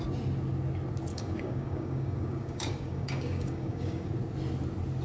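Steel ladle clinking against a stainless steel can of payasam: one clink near the start, then two more half a second apart past the middle, over a steady low hum.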